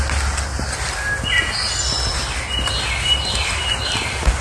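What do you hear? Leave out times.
Songbirds singing in woodland: groups of short, high whistled notes and chirps throughout, over a low rumble.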